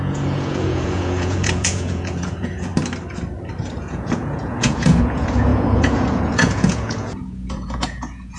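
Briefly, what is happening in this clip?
Light clicks and taps of a screwdriver, terminal screws and wire ends as wires are fastened to the terminals of an infrared-cooker heating plate.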